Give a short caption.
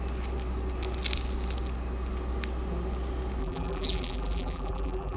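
Crisp crust of a pan-fried potato cake crackling as fingers squeeze and tear it open, in three short bouts of crackling over a steady low hum.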